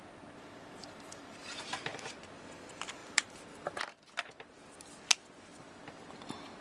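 A few sharp plastic clicks and light clatter as Copic markers are swapped: caps pulled off and clicked back on, markers picked up and put down on the cutting mat, with a soft rustle before the loudest clicks.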